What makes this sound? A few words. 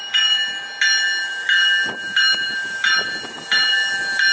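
train bell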